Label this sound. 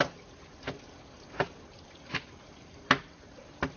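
hand tool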